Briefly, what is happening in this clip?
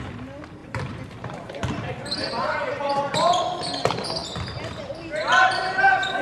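Basketball game in a gymnasium: a ball bouncing and thudding on the hardwood court under the talk and shouts of players and spectators, all echoing in the large hall.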